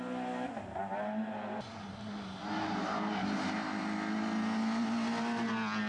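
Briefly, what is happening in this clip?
Peugeot 106 rally car's engine revving hard through corners, its pitch climbing and dropping with throttle lifts and gear changes. The sound cuts abruptly several times from one pass to the next.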